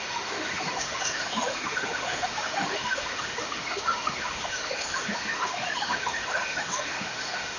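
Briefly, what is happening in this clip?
Steady rain falling: a dense, even patter of drops with scattered louder drips.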